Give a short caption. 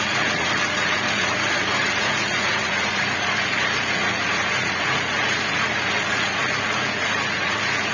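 Cord-braiding machine running steadily: bobbin carriers circling on the track and gear-driven take-up rollers turning, a continuous, even mechanical clatter.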